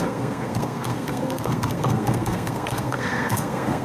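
Typing on a computer keyboard: light, irregular key clicks with a somewhat louder click near the end.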